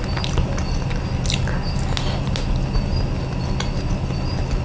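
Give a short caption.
Close-up chewing of soft boiled banana, with scattered wet mouth clicks and smacks over a steady low hum.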